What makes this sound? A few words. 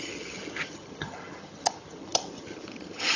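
handling noise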